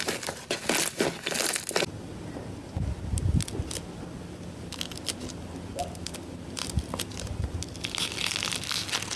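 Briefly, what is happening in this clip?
Hand-worked slime being squeezed, kneaded and pressed: irregular wet squishing with sharp clicks, pops and crackles.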